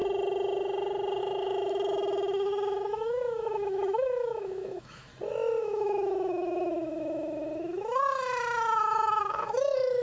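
A man singing wordless, long-drawn high notes, sliding up and down between held pitches, with a short breath break about five seconds in.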